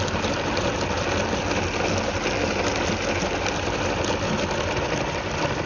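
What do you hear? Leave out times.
A #32 cast-iron meat grinder working steadily as it grinds chicken feet, bone and all.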